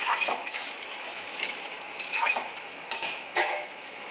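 A metal spatula scraping and clinking against a metal kadai in irregular strokes while stir-frying wilted leafy greens, with a light steady sizzle underneath.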